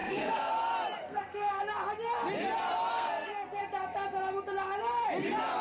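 Many voices chanting together in long, drawn-out phrases of devotional naat chanting, heard loud through a public-address system. The phrases pause briefly about every two and a half seconds.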